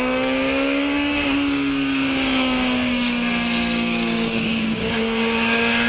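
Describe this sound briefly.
Onboard sound of a Kawasaki Z1000's inline-four engine under hard riding on a track. The engine pitch climbs and falls several times as the throttle opens and closes through the corners, with a few sudden steps in pitch, over steady wind rush.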